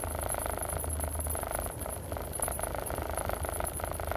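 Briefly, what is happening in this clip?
Steady road and engine noise inside a vehicle's cab at highway speed.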